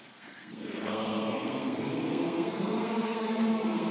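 A large group of barbershop singers singing a warm-up exercise together, coming in about a second in and holding a steady sustained pitch.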